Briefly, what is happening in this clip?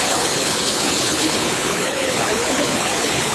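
Floodwater rushing and churning in a loud, steady torrent, with faint voices beneath it.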